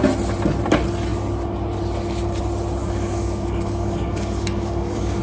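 Light handling sounds from cleaning a stainless steel gas stovetop with a sponge: a few soft knocks just after the start and one sharp click about half a second in, over a steady low hum.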